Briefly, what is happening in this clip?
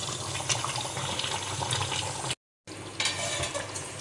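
Hilsa and brinjal curry simmering in a pan on a low gas flame: a steady bubbling hiss with a low hum underneath.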